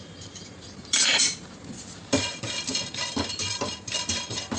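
Dried cinnamon bark pieces rattling into a dry non-stick kadai about half a second in, then a wooden spatula scraping and stirring them around the pan in quick, uneven strokes as they roast.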